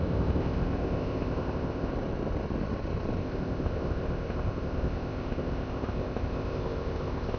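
Steady wind rush and road noise on the microphone of a Harley-Davidson Pan America motorcycle cruising at about 60 mph, with no engine note standing out.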